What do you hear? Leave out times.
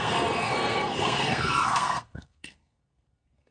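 Handheld propane torch burning with a steady hiss while heating a brass raw water pump cover for soldering.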